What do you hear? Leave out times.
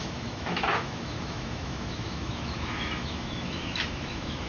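Scattered, irregular small metal clicks and ticks from a small wrench and screws being worked by hand on a metal lathe's top slide.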